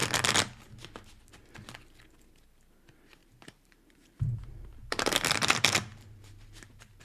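A deck of tarot cards being shuffled, with two quick rattling bursts of cards riffling together, one at the start and one about four and a half seconds in. Lighter clicks of card handling fall in between.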